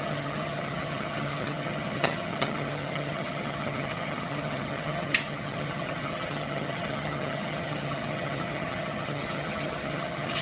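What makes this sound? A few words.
pepper grinder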